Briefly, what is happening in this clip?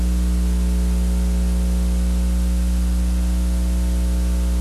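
Steady electrical mains hum with its overtones over a layer of hiss, and nothing else: the empty soundtrack of a silent film.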